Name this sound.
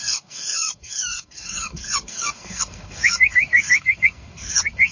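shrike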